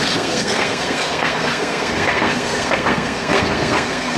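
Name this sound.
steam train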